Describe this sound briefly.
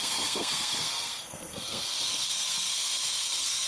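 Anaconda breathing.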